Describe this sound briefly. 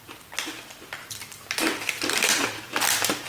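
Mini Takis rolled tortilla chips being chewed, in irregular crisp crackles, mixed with the rustle of their snack bag being handled.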